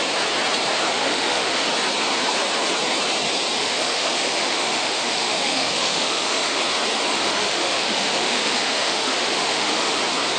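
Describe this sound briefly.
Floodwater rushing down a street, a loud steady rush with no change.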